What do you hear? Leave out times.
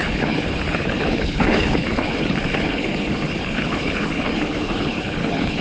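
Mountain bike rolling fast down a dirt trail.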